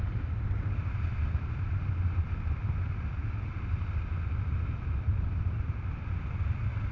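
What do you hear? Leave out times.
Wind rushing over the camera microphone in paraglider flight: a steady low rumble with a hiss of airflow.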